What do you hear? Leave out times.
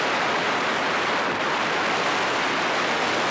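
Steady rush of wind on the microphone mixed with tyre noise on asphalt as an unpowered downhill racing cart rolls at speed, with no engine.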